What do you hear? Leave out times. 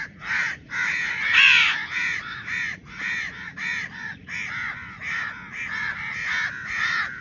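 House crows cawing in a rapid, overlapping series: a fledgling calling from the ground among the steady caws of the adult crows, with a few louder caws standing out.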